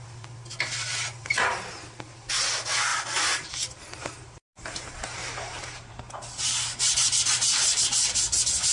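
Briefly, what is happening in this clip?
A gloved hand rubbing along the plastic louvers and grille slats of an air conditioner's indoor unit. Scattered scratchy strokes and a couple of sharp plastic knocks come first.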